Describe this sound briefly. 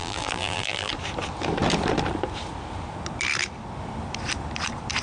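Clicks and knocks of a cordless drill and hand tools being set down and handled on a plastic workbench.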